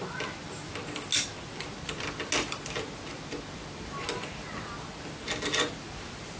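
Sparse light metal clicks and ticks of an Allen key and a small steel nut being worked by hand onto a screw in a 3D printer's filament sensor bracket. A few single sharp clicks, with a short cluster of them near the end.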